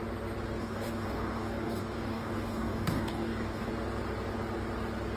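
Steady machine hum with a low, even drone, and one short knock about two and a half seconds in.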